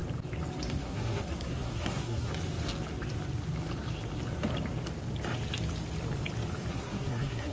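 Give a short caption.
Akara bean fritters deep-frying in hot oil: a steady sizzle full of small crackles and pops, over a low steady hum.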